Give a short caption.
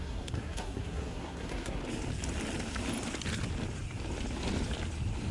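Wind buffeting a GoPro's microphone as a mountain bike rolls at speed over gravel and packed dirt, a steady low rumble with tyre noise and scattered clicks and rattles from the bike.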